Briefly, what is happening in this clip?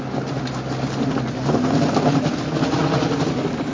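An old Lada Zhiguli sedan's four-cylinder petrol engine pulling away under load up a rough, stony unpaved road, its pitch rising and falling several times as the driver works the throttle. The tyres crunch over the loose stones.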